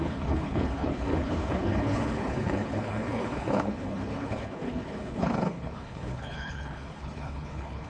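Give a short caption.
Heavy diesel truck engine running with a loud, steady low rumble and a couple of brief surges of noise.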